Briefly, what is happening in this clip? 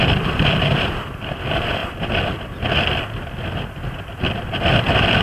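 Kymco Downtown 300i scooter riding in traffic: its single-cylinder engine runs steadily under wind rushing over the microphone.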